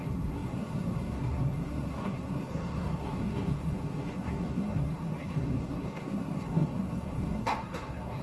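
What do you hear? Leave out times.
Gas burner under a large cooking pot, running with a steady roar.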